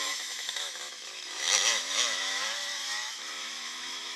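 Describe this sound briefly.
1955 Maico two-stroke single-cylinder motocross engine heard from on board, its revs repeatedly rising and falling as it is ridden hard and shifted through the gears.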